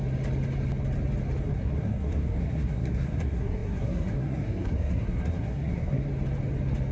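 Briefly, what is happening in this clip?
Truck engine under way on the road.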